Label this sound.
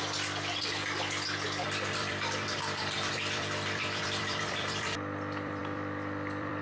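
water pump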